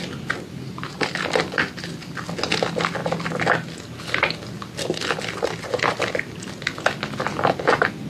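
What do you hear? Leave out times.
Hands squeezing and kneading soaked soap in thick lather: wet squelching with an irregular stream of small crackles and pops from the foam.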